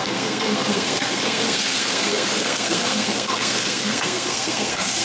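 Kakioko, oyster okonomiyaki, sizzling steadily on a hot iron griddle, with a few short clicks.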